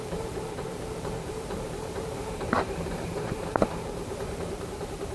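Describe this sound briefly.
Lead-screw-driven 3D printer printing fast, at about 200 mm/s: a faint, steady whir from its motion with a wavering mid-pitched hum. A few sharp clicks break in.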